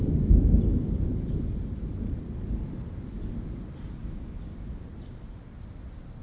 敦安公園, Da’an Dist., Taipei City - in the Park
Thunder, Upcoming rain